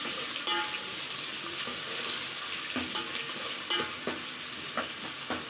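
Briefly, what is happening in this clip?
Onions, garlic and curry leaves sizzling in hot oil in a metal pot as they are sautéed, stirred with a metal ladle that scrapes and knocks lightly against the pot several times.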